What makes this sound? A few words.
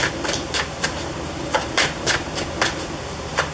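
playing cards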